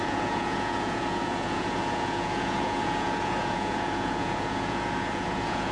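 Fire engines' pumps running steadily, a constant mechanical drone with a held, unchanging hum as the engines drive water through the hoses.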